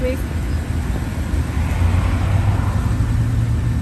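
Parked police SUV's engine idling, a steady low hum.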